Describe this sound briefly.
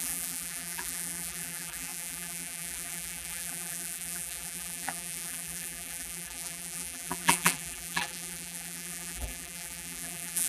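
Shell-on shrimp sizzling steadily in butter in a frying pan. A few sharp clicks and knocks stand out.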